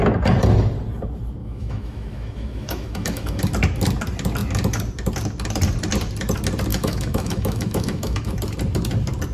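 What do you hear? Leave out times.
Metal parts and tools being handled at a stopped mini lathe, as the workpiece is taken out of the chuck and turned around: scattered clicks, taps and clanks with soft scraping in between.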